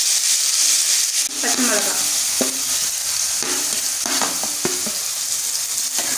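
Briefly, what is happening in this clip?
Hot oil sizzling steadily in a kadai as ginger-garlic paste and fennel seeds fry, with a spatula stirring and scraping the pan a few times.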